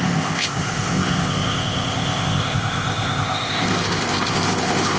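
UAZ off-road vehicle's engine running steadily at low revs, heard from inside its cab.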